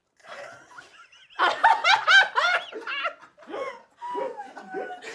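Women laughing: after a short quiet start, loud laughter breaks out about one and a half seconds in, in quick rising and falling bursts, then tails off.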